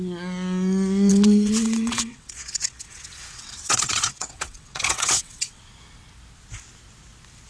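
A held note, slightly rising in pitch, lasting about two seconds, then scattered clicks and two short rustling clatters as a plastic toy car is handled and set down on a plastic toy train track.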